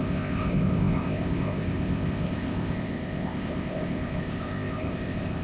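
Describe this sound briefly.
A 1200 hp SCR drilling rig's machinery running on the rig floor: a loud, steady drone with constant whining tones over it.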